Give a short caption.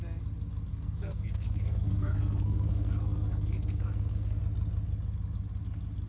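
Dodge Durango R/T's 5.9-litre V8 cranked and started.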